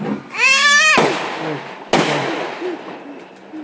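Two sharp consumer firework bangs about a second apart, the first about a second in. The first comes at the end of a shrill, wavering, slightly rising tone lasting about half a second.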